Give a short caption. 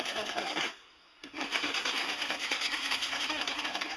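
Handheld stainless steel boat scraper rasping rapidly back and forth against a fiberglass hull, in two long bouts.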